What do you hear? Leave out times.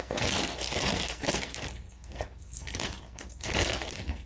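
Small plastic zip-top bag crinkling as it is handled, in a run of short, irregular rustles.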